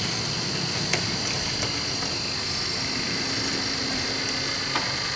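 Model diesel locomotive's onboard sound decoder playing diesel engine sound through its small speaker as the locomotive moves. The engine sound swells in at the start, with four sharp clicks spread through it.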